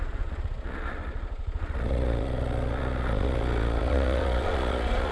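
Honda CT125's single-cylinder four-stroke engine puttering at low revs, then opened up at about one and a half seconds in and pulling steadily at a higher, louder pitch.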